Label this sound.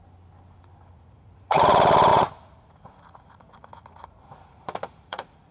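airsoft gun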